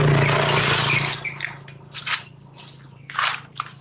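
A macaque biting and chewing a small green fruit, heard close up: a loud rustling noise for about the first second, then a run of short, separate crunches about every half second.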